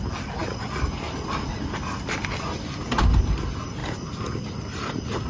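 Small dogs and puppies moving about on a concrete driveway: scattered light clicks and scuffs, with one low thump about halfway through.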